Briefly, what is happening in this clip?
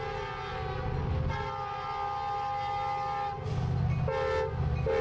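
CSX EMD SD70MAC No. 4711's air horn sounding a chord in several long blasts with short gaps as the locomotive approaches and passes.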